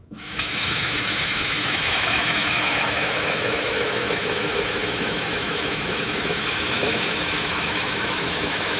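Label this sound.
water tap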